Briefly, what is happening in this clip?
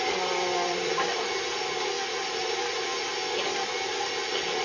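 Electric stand mixer running steadily on low speed, its beater turning through thick brownie batter with melted butter just added.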